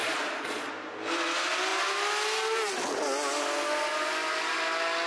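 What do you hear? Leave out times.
Lamborghini Aventador SVJ's naturally aspirated V12, fitted with a Novitec exhaust, accelerating hard and loud.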